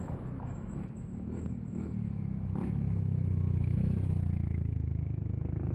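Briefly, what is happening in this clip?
Motor vehicle engines passing on a road.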